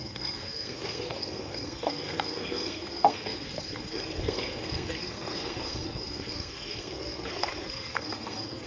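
Insects chirping steadily outdoors in a high, even pulse of about three or four chirps a second. Light scattered clicks of a plastic spatula against a glass measuring cup come through as lye is stirred into water, with one sharper tap about three seconds in.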